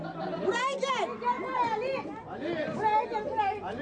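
Several women's voices talking and calling out over one another in lively, overlapping chatter.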